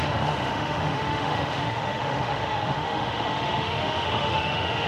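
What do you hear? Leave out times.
TTC Line 4 subway trains running through a station, a continuous low rumble.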